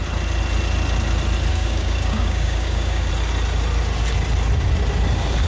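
Hyundai iX35's 1.7-litre four-cylinder diesel engine idling steadily, a low, even rumble.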